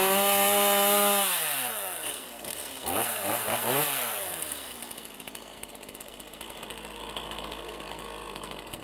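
Two-stroke chainsaw engine revving: two quick blips, then a held high rev for about a second that falls away. Two more quick blips come about three seconds in, then it settles to a steady idle and cuts off at the very end.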